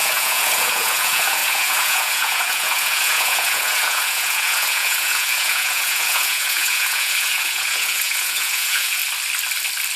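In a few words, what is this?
deep frying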